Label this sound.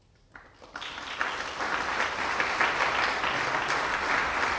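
audience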